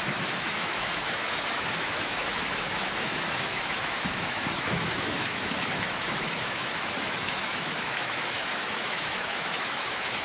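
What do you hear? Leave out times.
Heavy rain falling steadily, with water streaming off a roof edge.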